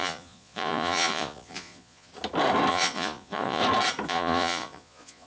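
Bench vise being worked by its handle: four strokes of about a second each, with short gaps between.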